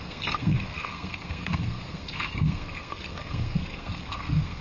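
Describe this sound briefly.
Kayak paddling on flat calm water.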